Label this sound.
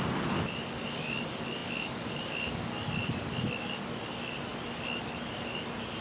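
insect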